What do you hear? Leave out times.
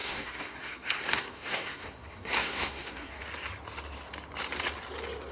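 Newspaper rustling and tearing as a freshly sharpened wood chisel slices through sheets held up in the air, in many short, irregular strokes, testing whether the edge is razor sharp.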